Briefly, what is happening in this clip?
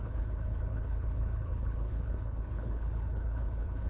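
Volvo semi truck driving at a steady pace: a continuous low diesel engine drone mixed with road and tyre noise.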